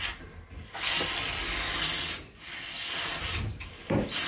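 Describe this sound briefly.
Aerosol can of expanding foam spraying through its straw nozzle into gaps around ceiling battens: a hiss in stop-start bursts.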